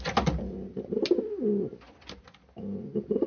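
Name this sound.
pigeon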